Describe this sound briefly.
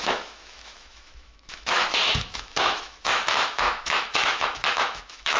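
Plastic bubble wrap crinkling and popping under a toddler's bare feet as he steps and stomps on it. Dense runs of sharp pops come with rustling.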